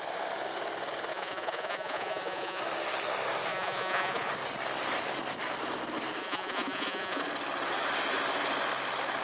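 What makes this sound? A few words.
aircraft engine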